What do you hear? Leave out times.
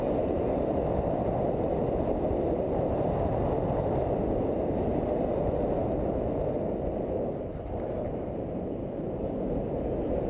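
Wind rushing over the microphone during a tandem paraglider flight.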